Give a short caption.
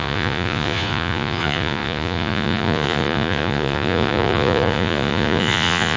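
Steady road and vehicle noise on a petrol station forecourt.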